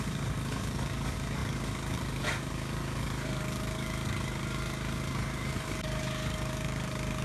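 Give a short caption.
Hydraulic log splitter's small engine running steadily, with a thin whine from the hydraulics that comes and goes.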